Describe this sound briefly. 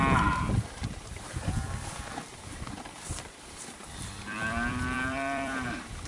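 Newly weaned Angus calves mooing.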